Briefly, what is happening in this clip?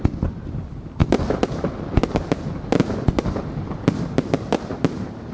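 Fireworks display going off continuously: a dense run of sharp cracks and bangs from ground-fired fountains and bursting aerial shells.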